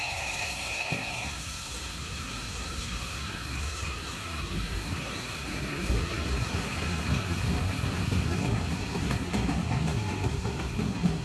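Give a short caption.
A Hanshin 5700 series train pulling out of the station.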